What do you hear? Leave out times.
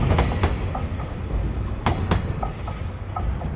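Freight container wagons rolling past, their steel wheels clacking over the rail joints with brief squeals over a steady rumble.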